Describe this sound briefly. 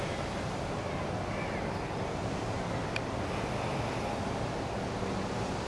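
Steady background noise of a large marble hall, with a low murmur of onlookers.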